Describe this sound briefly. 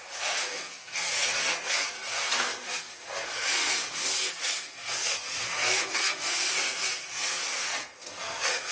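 Granular Speedy Dry oil absorbent being scraped and rubbed over the steel floor of an emptied heating-oil tank, soaking up the last of the oil.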